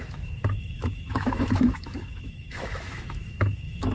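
Hands groping and splashing in shallow muddy water while feeling for fish: a few irregular wet slaps and squelches, the loudest a little under two seconds in. A steady high-pitched trill runs behind throughout.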